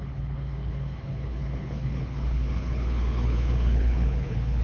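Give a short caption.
Diesel train running past.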